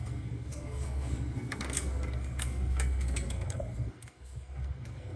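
Scattered light clicks and taps of hands working small plastic clips and trim on a motorcycle's side panel, over a low rumble that drops away near the end.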